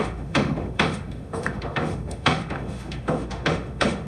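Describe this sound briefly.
Irregular light metallic clicks and taps of bolts and nuts knocking against a power brake booster's mounting bracket and the firewall as they are fished into place by hand.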